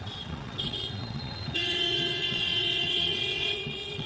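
Vehicle horns honking in street traffic: a short toot about a second in, then one long blast of about two and a half seconds, over traffic noise.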